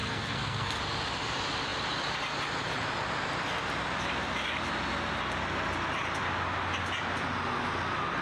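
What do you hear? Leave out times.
A truck towing a loaded triple-axle gooseneck car trailer drives past and away.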